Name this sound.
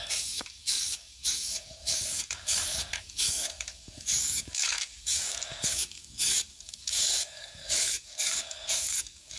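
spray can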